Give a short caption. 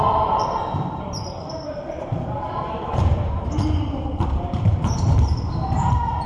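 Basketball game on a hardwood gym floor: a ball bouncing again and again, short high squeaks of sneakers, and players' indistinct shouts, all echoing in the large hall.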